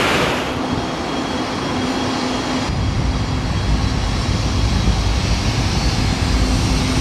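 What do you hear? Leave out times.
High-speed electric train running.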